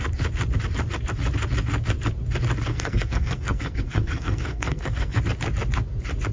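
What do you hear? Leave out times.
A guinea pig chewing corn husk and silk: faint, rapid, crisp chewing clicks that go on steadily, with a few louder crunches now and then.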